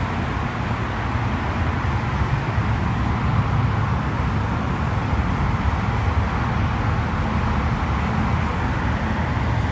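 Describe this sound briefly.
Steady road traffic noise.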